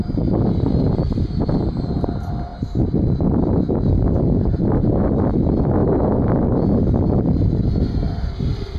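Wind buffeting the microphone in gusts, with a faint steady whine from a quadrotor's electric motors and propellers hovering high overhead.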